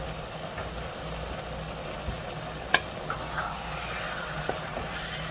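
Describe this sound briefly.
Shrimp and sliced smoked sausage with onions and peppers sizzling steadily in a large skillet.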